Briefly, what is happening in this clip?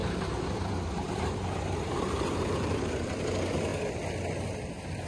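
Kubota DC-70 Plus combine harvester running steadily while harvesting corn: a constant diesel engine drone under the noise of its cutting and threshing machinery.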